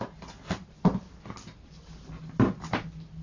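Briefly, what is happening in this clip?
Clicks and light knocks from an e-reader being pressed and fitted into a PU leather cover case, about seven in all.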